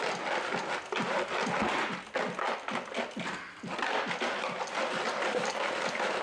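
A chunk of steel chain rattling and clattering inside the fuel tank of a Briggs & Stratton 5 hp engine as the whole engine is shaken by hand, scouring built-up gunk off the tank walls. The rattling is a fast, irregular stream of clinks with a brief lull about three seconds in.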